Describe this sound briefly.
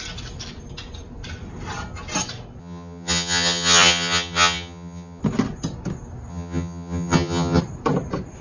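Metal clattering and scraping as a honeycomb laser-cutter bed and an aluminium slat frame are slid out of the machine.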